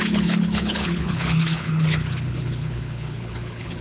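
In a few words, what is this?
glove packaging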